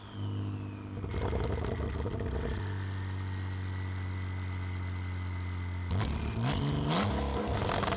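Porsche 911 Carrera (991.2) twin-turbo flat-six with a titanium exhaust, running at a steady low note, then revved hard several times in quick succession in the last few seconds before dropping back to a quieter low tone.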